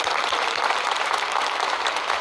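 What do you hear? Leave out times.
An audience applauding.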